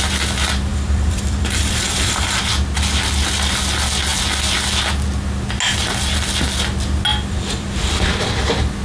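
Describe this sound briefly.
Shaving brush whisking shaving cream into a lather in a bowl.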